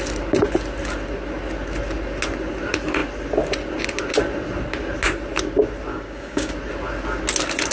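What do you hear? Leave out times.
Clear plastic packaging being handled and pulled open: crinkling.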